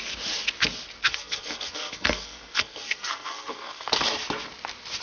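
Hands rubbing and pressing a glued paper sheet onto cardstock and handling the card: paper rustling and rubbing with many small crackles and taps.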